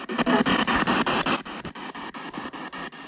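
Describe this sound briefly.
P-SB7 spirit box sweeping the radio bands.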